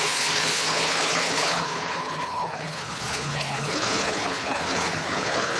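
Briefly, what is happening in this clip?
Monster truck engines revving hard, rising and falling in pitch, echoing around a stadium, with voices over them.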